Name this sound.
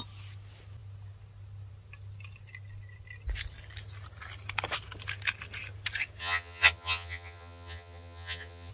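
handled objects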